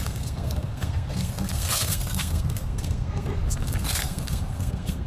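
Rustling and scraping from hands handling a seedling among dry leaves, with brief louder rustles about one and a half and three and a half seconds in, over a steady low rumble.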